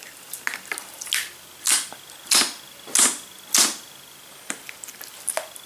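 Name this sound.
slime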